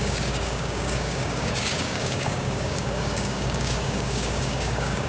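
Rustling and crunching of wood-chip mulch as a Weimaraner puppy pushes and mouths a ball across it, with a sharper crunch about one and a half seconds in, over a steady low hum.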